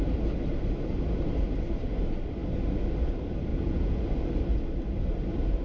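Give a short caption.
Boeing 737-800 airliner's CFM56 jet engines and airframe.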